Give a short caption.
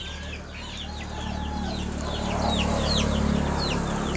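Chickens clucking, with many short high peeps repeating throughout.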